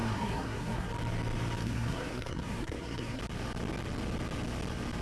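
Motorcycle engine running steadily at cruising speed, with a constant rush of wind and road noise.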